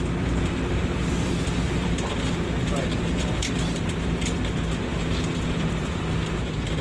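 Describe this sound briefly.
Bus engine running steadily under road and tyre noise, with scattered small rattles.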